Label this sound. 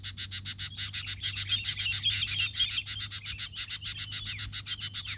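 bulbul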